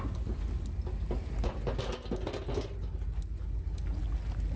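An engine idling with a steady low hum. Over it, a cluster of metallic clanks and rattles about halfway through, as the hanging scale's metal pan and chains are handled.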